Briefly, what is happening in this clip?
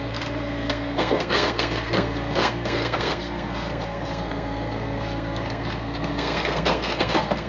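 Komatsu PC45 mini excavator's diesel engine running steadily as it digs.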